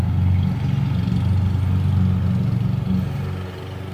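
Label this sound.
hum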